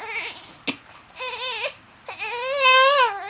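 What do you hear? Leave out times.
Baby fussing and crying in frustration: a string of short, wavering cries with breaths between.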